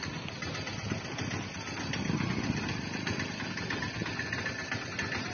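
A small vehicle engine idling steadily, a little louder around two seconds in.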